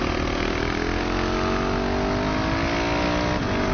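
KTM 690 SMC R single-cylinder engine pulling under throttle while riding, its pitch rising steadily for about three and a half seconds before breaking off near the end, with wind rushing over the microphone.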